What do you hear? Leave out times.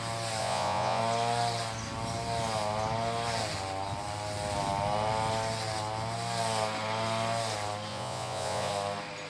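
Handheld string trimmer engine running, its pitch rising and falling as it is swept through the grass.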